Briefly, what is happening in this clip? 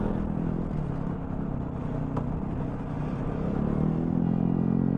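KTM 390 motorcycle's single-cylinder engine running under way.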